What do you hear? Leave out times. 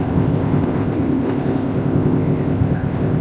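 Electric train running, first heard from inside the front cab as a steady low rumble of wheels and motors.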